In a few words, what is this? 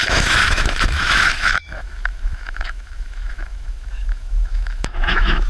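wind noise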